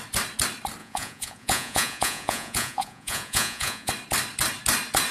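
Rapid, even series of sharp knocks, about four a second, kept up without a break.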